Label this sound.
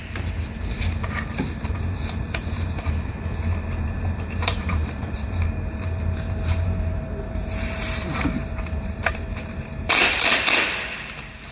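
wrench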